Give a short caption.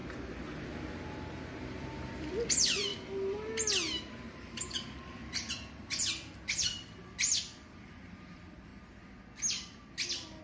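Young otter chirping: about a dozen short, very high calls that each drop sharply in pitch, at uneven intervals.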